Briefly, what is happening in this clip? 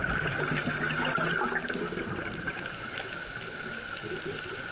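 Underwater sound of scuba diving.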